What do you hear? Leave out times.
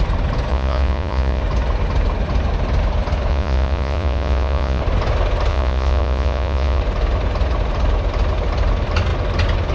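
Tractor diesel engine idling steadily.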